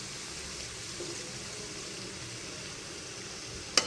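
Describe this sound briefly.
Spinach-dough twisters deep-frying in hot oil: a steady sizzle.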